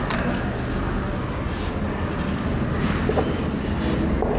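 Writing as a figure is drawn: a few short scratchy pen strokes and light ticks on the writing surface, over a steady low background hum.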